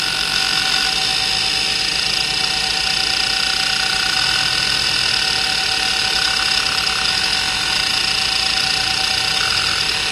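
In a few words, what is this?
hard drive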